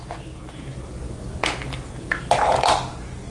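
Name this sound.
object handling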